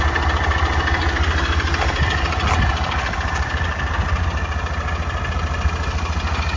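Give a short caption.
Honda Motra's 49 cc four-stroke single-cylinder engine idling steadily.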